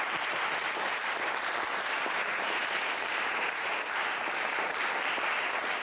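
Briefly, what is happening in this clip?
Audience applauding steadily.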